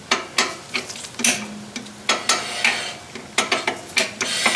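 2000 Honda Odyssey rear brake drum being turned by hand over freshly fitted, adjusted shoes. It gives an irregular string of sharp ticks and light scrapes as the shoes drag. The slight, uneven drag is the sign of shoes set just to contact the drum but not yet perfectly centered.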